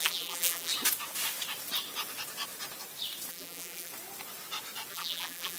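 A Maltese dog panting faintly in short, quick breaths.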